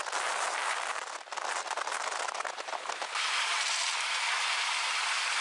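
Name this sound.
wind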